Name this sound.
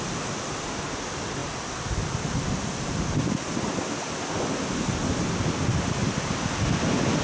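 wind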